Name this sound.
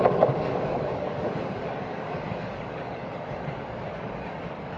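train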